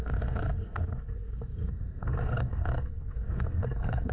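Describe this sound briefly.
Wind buffeting the microphone of a glider-mounted camera: uneven low rumble with irregular crackles.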